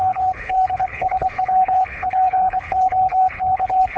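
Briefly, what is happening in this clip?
Morse code (CW) from another amateur station received on an HF transceiver: a steady mid-pitched beep keyed on and off in dots and dashes over receiver hiss. The signal is strong, a 599 report.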